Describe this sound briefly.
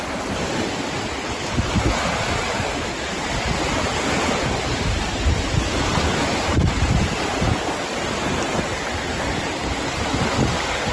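Small wind-driven waves breaking and washing over a rocky lakeshore, a steady rushing surf, with wind buffeting the microphone in irregular low gusts.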